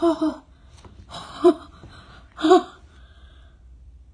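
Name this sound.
human voice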